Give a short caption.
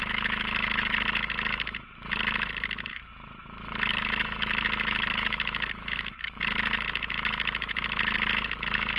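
ATV engine idling steadily.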